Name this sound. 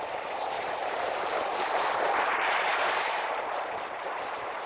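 ocean surf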